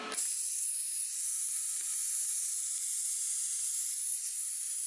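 Steady hiss of compressed air blowing through the plasma cutting torch of an Everlast multi-process welder set to cut mode, starting abruptly about a third of a second in.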